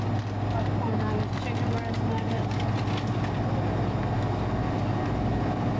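Steady low hum of a supermarket freezer case and store background noise, with rustling of a plastic bag of frozen chicken nuggets being handled.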